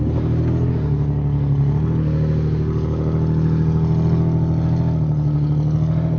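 Off-road 4x4's engine running at fairly steady revs, its pitch dipping and rising slightly.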